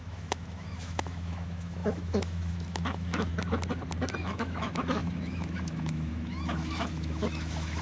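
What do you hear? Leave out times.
Domestic ducks feeding together from a rubber bowl: many quick clicks of bills dabbling in the feed.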